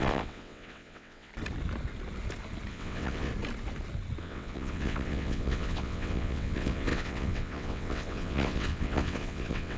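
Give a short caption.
Mountain bike riding down a dirt singletrack: tyres rolling over dirt and stones, with the bike knocking and rattling over bumps and wind rushing on the microphone.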